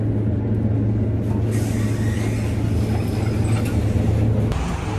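A steady low hum with a rushing noise over it, like a lift car in motion. Near the end it cuts abruptly to a lighter, different background noise.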